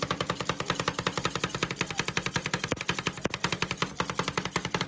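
Two metal spatulas chopping Oreo ice cream on a stainless-steel cold plate, making a fast, steady run of sharp metallic clacks as the blades strike the steel through the ice cream.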